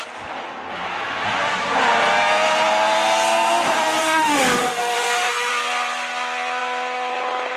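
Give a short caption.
Sports-prototype race car engine revving hard, its pitch rising through the gears with sharp drops at each shift and on braking, over and over.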